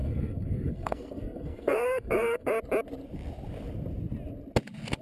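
Four loud duck quacks in quick succession, each rising and falling in pitch, about two seconds in, followed by a couple of sharp clicks near the end.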